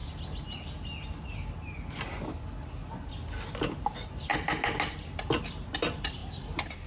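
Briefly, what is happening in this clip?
Kitchen utensils against dishes during marinating.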